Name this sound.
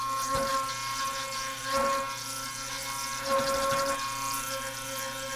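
stick blender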